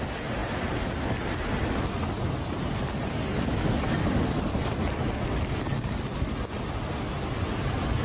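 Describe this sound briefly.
Strong storm wind and heavy rain, with the wind buffeting the microphone: a steady rushing noise.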